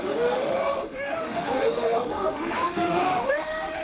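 Overlapping chatter of a group of people talking at once, no single voice standing out.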